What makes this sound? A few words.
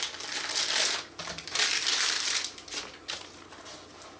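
plastic bag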